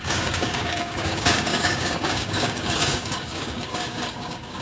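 Steel engine hoist rolling on its casters over a concrete driveway, its frame and chain rattling and clanking irregularly.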